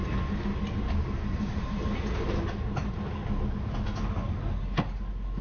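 Diesel railcar train running slowly along the market track, a steady low engine and wheel rumble with a few clicks, the sharpest about five seconds in.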